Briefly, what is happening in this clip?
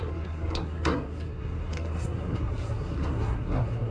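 Steady low engine drone aboard a party fishing boat.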